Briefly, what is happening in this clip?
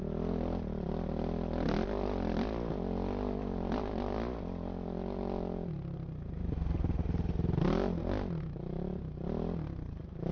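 Dirt bike engine running hard along a rocky trail, revving up and easing off again and again as the rider works the throttle, with rocks and the bike clattering and knocking over the rough ground.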